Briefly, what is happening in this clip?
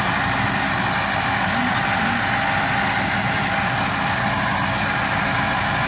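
Massey Ferguson tractor diesel engines working hard in a chained tow, hauling a stuck MF 385 and its loaded trolley out of mud, the sound slowly fading as they move off.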